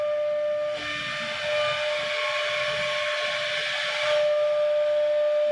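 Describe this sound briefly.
CNC router spindle whining steadily as its bit carves grooves into a wooden panel, with the hiss of the cut swelling and fading as the bit moves through the wood.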